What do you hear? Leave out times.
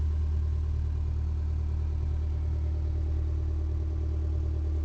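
Fishing trawler's inboard diesel engine running steadily at about 1000 rpm, heard from inside the wheelhouse as a constant low hum.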